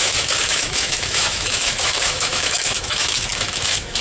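Plastic packaging crinkling as it is handled, in quick irregular rustles.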